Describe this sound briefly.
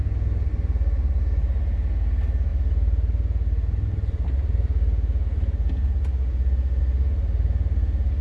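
Side-by-side UTV engine running steadily, heard from the cab while driving a dirt trail.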